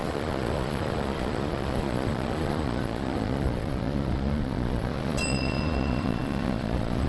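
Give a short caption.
Steady rush of surf and wind with the drone of outboard motors on fast-running center-console boats.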